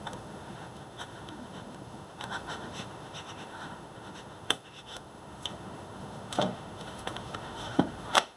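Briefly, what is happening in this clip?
Cardboard box and plastic packaging being opened and handled.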